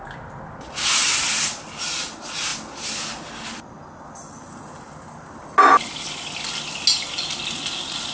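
Several short rushing noises, then a sharp clank about five and a half seconds in, followed by a steady sizzle of food frying in a pan.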